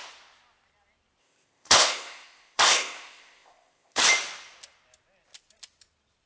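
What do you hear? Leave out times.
Handgun shots, each a sharp crack with a short echo.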